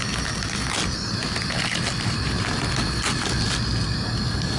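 Clear plastic packaging of a nebulizer mask crinkling and crackling as it is opened by hand, in scattered sharp rustles, over a faint steady hiss.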